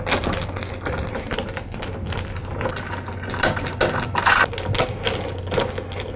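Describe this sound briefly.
Hand screwdriver backing screws out of a miter saw's plastic handle.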